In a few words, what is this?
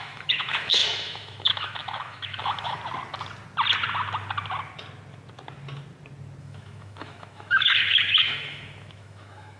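budgerigar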